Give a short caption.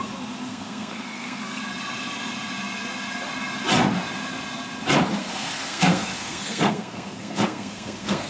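Steam locomotive No. 73096, a BR Standard Class 5 4-6-0, hissing steam from its open cylinder drain cocks.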